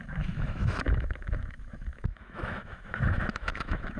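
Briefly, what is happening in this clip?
Handling noise from an action camera held in the hand: rubbing and rumbling against the microphone as the camera is swung round.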